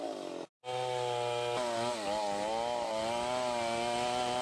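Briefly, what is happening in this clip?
Stihl 070 two-stroke chainsaw at full throttle ripping lengthwise through ulin ironwood, its engine pitch wavering under the load of the cut.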